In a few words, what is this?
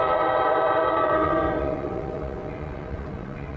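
train horn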